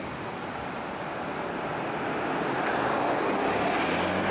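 An SUV driving past close by: tyre and engine noise swell over a couple of seconds and are loudest about four seconds in, with a low engine hum under the rush of the tyres.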